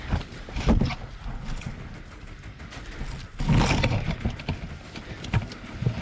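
Irregular crackling and rustling of dense brush and footsteps as a hiker pushes uphill through trailless undergrowth, with loud low buffeting on the microphone, strongest about three and a half seconds in.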